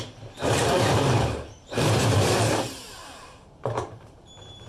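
Front-loader washing machine drum being shifted into place on wooden blocks: three rough scraping bursts of about a second each, then a single knock about three and a half seconds in.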